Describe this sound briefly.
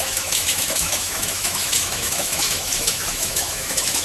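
Steady light rain, with scattered drips ticking irregularly on hard surfaces.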